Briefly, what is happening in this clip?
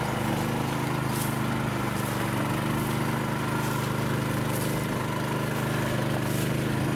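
Small engine of a homemade swamp buggy running steadily as it drives through tall bog grass.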